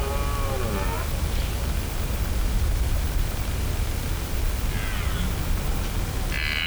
Sound effects > Animals
250910 22h43 Gergueil D104 - Brame
Subject : Stag bellowing in Gergueil. Sennheiser MKE600 with stock windcover. P48, no filter. A manfroto monopod was used. Weather : Processing : Trimmed and normalised in Audacity. Notes : Electric poles were close. So there's a slight buzz :/ Other spots we tried didn't have much activity or too much wind.